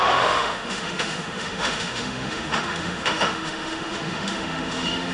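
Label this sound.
tram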